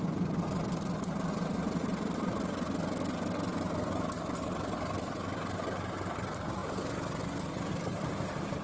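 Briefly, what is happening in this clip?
Indonesian diesel-electric locomotive hauling its train past at close range.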